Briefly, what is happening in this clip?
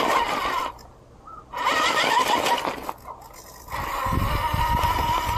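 RC rock crawler's brushless motor and geared drivetrain whining as it crawls over rock, in stop-start spells: a steady run, a short burst, a long steady stretch.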